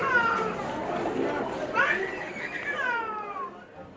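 Children's high-pitched voices calling out, several rising and falling calls in a row.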